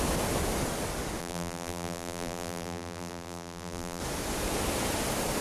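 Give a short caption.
Wind gusting over the microphone.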